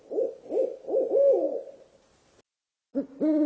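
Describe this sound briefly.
An owl hooting.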